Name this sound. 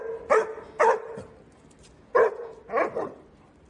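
dog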